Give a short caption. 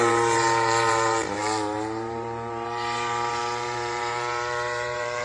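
Radio-controlled aerobatic model plane flying, its engine and propeller droning.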